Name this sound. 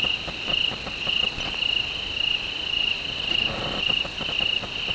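cricket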